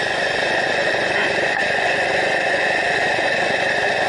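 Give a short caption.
River rapid rushing steadily, a constant hiss of whitewater.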